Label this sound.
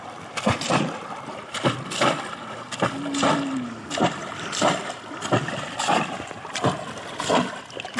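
splashing water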